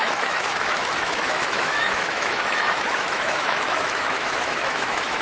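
Audience applauding, with laughter mixed in at the start, then steady clapping.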